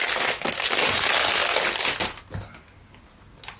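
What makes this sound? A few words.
packaging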